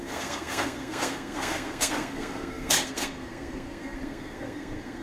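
Metal wire fry basket clanking against a commercial deep fryer: a run of short knocks over about three seconds, the loudest near the three-second mark, over the steady hum of kitchen equipment.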